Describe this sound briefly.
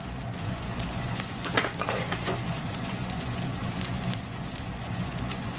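Takoyaki sizzling in a cast-iron takoyaki pan, with the short scrapes and clicks of a pick turning the balls in their wells now and then, over a steady low hum.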